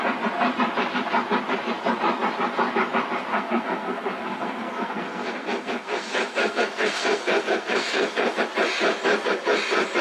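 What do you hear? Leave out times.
Steam locomotive working hard.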